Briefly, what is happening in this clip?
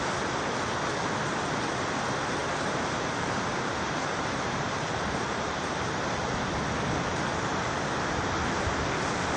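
Very heavy rain: a steady, dense hiss of rain pelting puddled ground and roofs, with water pouring off the roof edges.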